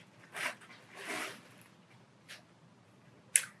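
Clear plastic garment bag rustling and crinkling faintly as a sweatshirt is pulled out of it, with a few soft clicks.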